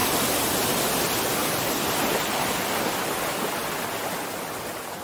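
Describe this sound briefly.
Waterfall.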